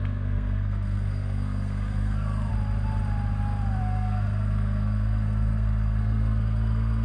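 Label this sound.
vehicle engine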